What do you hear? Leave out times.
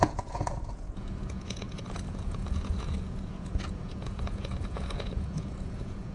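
Small clicks and taps of a screwdriver and small screws being handled while the four screws holding a lamp's battery PCB mount are taken out.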